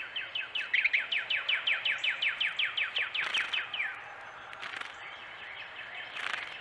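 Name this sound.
wren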